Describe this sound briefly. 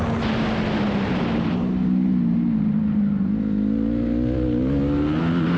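Honda CRF250R's single-cylinder four-stroke engine revving up and down, its pitch rising and falling with the throttle.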